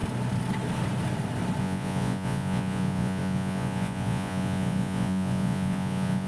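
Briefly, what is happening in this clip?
Safari jeep's engine running as the jeep drives along a narrow road, heard from inside the vehicle.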